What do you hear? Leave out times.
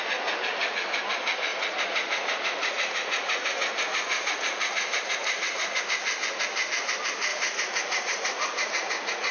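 Bachmann N-scale K4 steam locomotive's DCC sound decoder playing an even, rapid run of steam chuffs as the model runs.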